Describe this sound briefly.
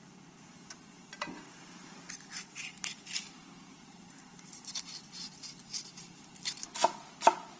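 Kitchen knife chopping on a wooden cutting board, in quick runs of strokes with pauses between them.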